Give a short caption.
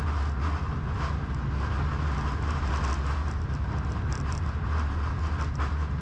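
A KTM-19 (71-619KT) tram running along the track, heard from inside the car: a steady low rumble with occasional short clicks and knocks.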